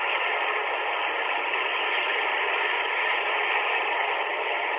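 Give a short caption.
A locomotive-hauled sleeper train passing close by: a steady rushing noise without distinct wheel clicks, thin and tinny as recorded by an old flip phone's microphone.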